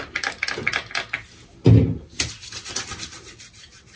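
Hands rubbing aftershave balm into freshly shaved skin and stubble. A quick run of small clicks comes first as the product is dispensed, and a single sharp thump about two seconds in is the loudest sound.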